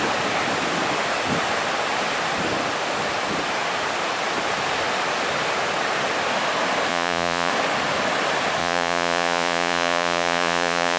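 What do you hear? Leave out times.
Breaking ocean surf: a steady, even wash of waves with no single crash standing out.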